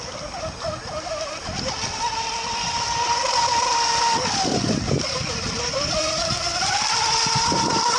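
High-pitched whine of an electric RC mono racing boat's Tenshock brushless motor and 30 mm propeller running flat out, with a hiss of spray. It grows louder as the boat passes close about seven and a half seconds in, then drops in pitch as it runs away.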